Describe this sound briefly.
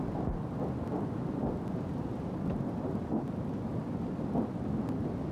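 Steam locomotive hauling a train of coaches: a low, steady rumble with irregular soft beats.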